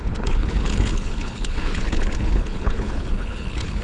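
Mountain bike descending a dry dirt trail: tyres rolling over dirt with the bike's chain and frame rattling, and wind rumbling on the rider-mounted microphone.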